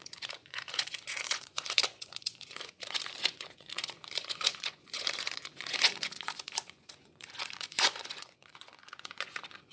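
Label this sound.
plastic wrapper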